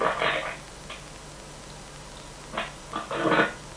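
A dog making a few short, faint noises, picked up over an open microphone.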